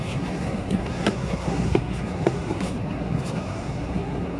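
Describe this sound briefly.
Steady low room hum with scattered light clicks and taps of a DVD box set's plastic disc tray and cardboard sleeve being handled.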